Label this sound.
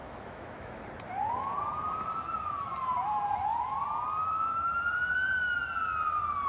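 fire engine siren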